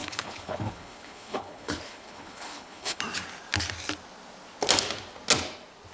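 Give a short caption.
Handling noise on a wooden workbench: irregular clicks and knocks as plastic parts and electrical cords are picked up and set down.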